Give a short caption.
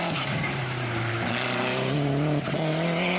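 Racing car engine revving hard through a slalom, its pitch climbing and falling again and again as the driver accelerates and lifts between cones. After an abrupt break a louder engine note climbs steadily.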